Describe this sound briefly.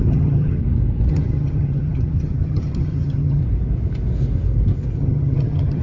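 Car driving on a town road: a steady low rumble of engine and tyre noise, heard from inside the car.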